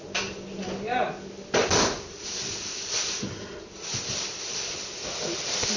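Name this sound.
kitchenware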